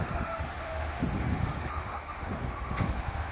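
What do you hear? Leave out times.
Fire engine's diesel engine idling with a steady low rumble, a faint high tone drifting slowly down in pitch above it.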